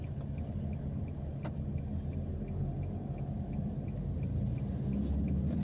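Vehicle engine and road rumble heard from inside the cabin while driving, growing louder from about four and a half seconds in as it speeds up. A faint light ticking repeats about three times a second.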